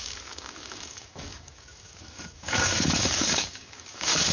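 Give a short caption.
Dry leaves, twigs and rubble crunching loudly underfoot in three separate bursts.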